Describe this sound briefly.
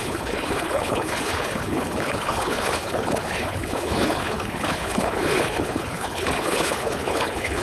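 River water sloshing and splashing with a steady rush of flowing water.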